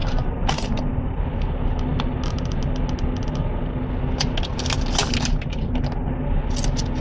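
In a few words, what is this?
coffee packets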